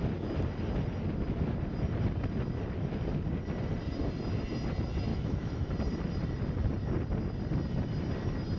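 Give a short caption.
Rolls-Royce Tay 611-8C turbofans of a Gulfstream G450 business jet running at low taxi thrust: a steady, loud jet rumble with a thin high whine over it.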